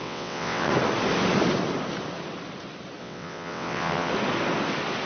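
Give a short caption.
Ocean surf washing onto a sandy beach.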